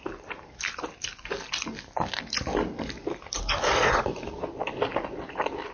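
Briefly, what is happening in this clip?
Close-up chewing and crunching of a mouthful of rice, curry and raw cucumber eaten by hand, with many irregular crisp clicks.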